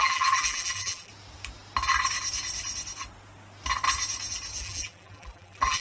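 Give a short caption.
A valve being lapped into its seat in a 1978 Honda XL250S cylinder head: the lapping stick is spun back and forth between the palms, grinding the valve face against its seat with a gritty rasping scrape.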